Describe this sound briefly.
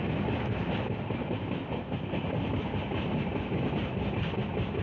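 Indian Railways passenger train running at speed, heard from the coach's open side.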